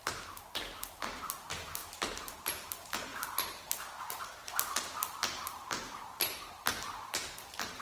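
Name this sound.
skipping rope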